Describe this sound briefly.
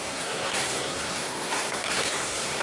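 Steady hum and hiss of a ferry's interior running noise.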